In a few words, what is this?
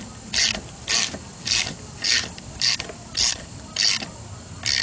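ratchet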